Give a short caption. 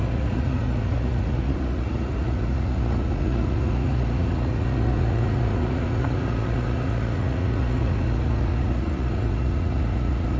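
BMW R1200GS flat-twin boxer engine running while riding.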